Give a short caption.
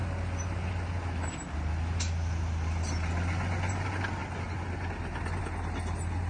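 Heavy diesel earthmoving machinery running steadily with a low engine drone.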